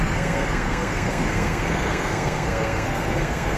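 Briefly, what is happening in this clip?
MTR Kwun Tong line C-train pulling into the platform and slowing to a stop: steady rumble of wheels and running gear.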